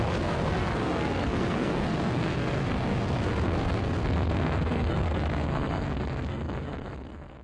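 High-power model rocket motor burning at liftoff: a loud, steady, deep rushing noise that fades away over the last second or so.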